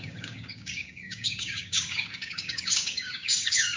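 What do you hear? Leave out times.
Caged budgerigars chirping and chattering, a steady run of short high chirps.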